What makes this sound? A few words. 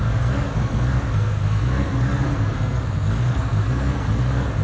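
car engine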